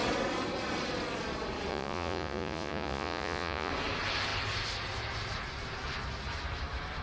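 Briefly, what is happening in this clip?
Small gas-turbine engine of a 1/5-scale Skymaster F-16 radio-controlled model jet running loud as the jet flies its display.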